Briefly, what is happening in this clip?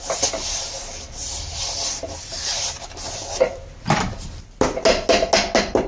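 Cobbler's hammer tapping a new leather sole down onto a shoe on an iron last.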